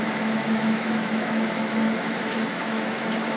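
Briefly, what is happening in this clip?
Steady hum of a rubber hose extrusion line running: the cooling trough's rows of small electric fans and the extruder drive, with a steady low drone.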